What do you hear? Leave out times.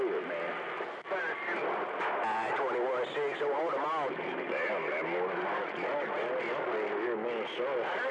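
CB radio receiving distant AM stations on channel 28: garbled, narrow-band voices through the radio's speaker, with a noisy hiss under them.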